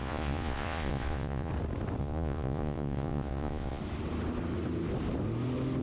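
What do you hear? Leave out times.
Motorboat-type engine running at speed, its pitch shifting up and down several times, under heavy wind buffeting on the microphone and the rush of water.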